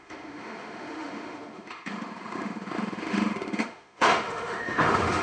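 Skateboard wheels rolling over paving, getting louder as the board speeds up, then a short hush while the board is in the air and a sharp slap of the board landing down a set of stairs about four seconds in, followed by the wheels rolling on.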